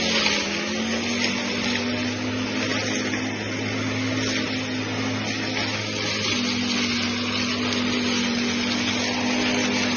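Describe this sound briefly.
Greenworks 14-inch, 9-amp corded electric lawn mower running steadily as it is pushed through grass, cutting.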